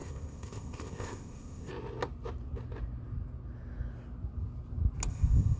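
Plastic radiator fan shroud of a Mercedes E500 being worked into place in front of the radiator: a string of small plastic clicks and knocks in the middle, then one sharp click near the end, over a low rumble.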